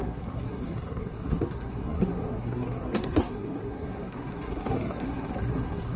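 A steady low rumble with a few sharp knocks and taps around the middle, from handling the catch and gear in a small boat.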